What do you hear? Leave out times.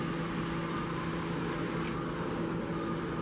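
New York City subway train in motion.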